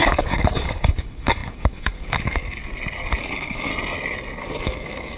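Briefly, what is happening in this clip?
Longboard wheels rolling over asphalt, a steady rolling noise picked up by a GoPro carried by the rider.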